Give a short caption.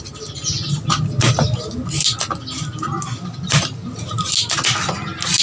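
Irregular light clicks and taps, about a dozen, as a soldering iron works the pins of an amplifier circuit board to desolder its power transistors.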